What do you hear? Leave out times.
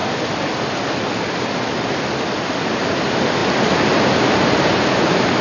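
Water rushing over small falls and rapids on rock ledges.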